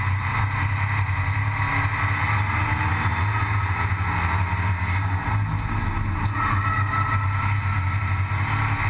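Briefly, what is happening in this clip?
Abarth 500 Assetto Corse race car's turbocharged 1.4-litre four-cylinder engine, heard from inside its stripped, caged cabin, running hard at racing speed.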